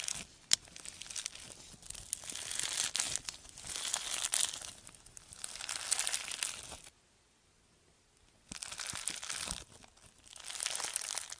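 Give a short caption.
White foam-bead slime squeezed, kneaded and pulled apart by hand, the beads crackling and crunching in repeated surges with sharp clicks.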